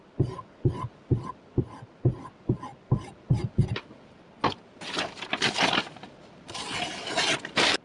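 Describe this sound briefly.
Handling noises at a guided knife sharpener.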